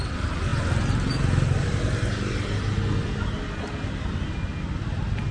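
Street traffic: small motorbikes running past at low speed, the loudest passing about one and a half seconds in.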